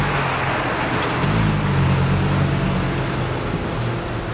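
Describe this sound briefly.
Audi R8 GT's 5.2-litre V10 revving and pulling away, its pitch rising and falling several times.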